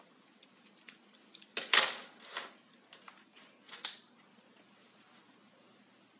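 Clicks, knocks and small rattles of a USB flash drive and adapter being handled and plugged into a laptop's port, the loudest about two seconds in and again near four seconds.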